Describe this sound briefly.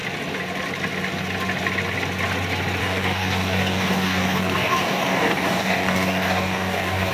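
Kubota DC-70 combine harvester running under load while harvesting rice.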